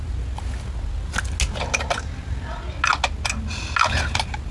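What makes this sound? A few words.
perfume bottle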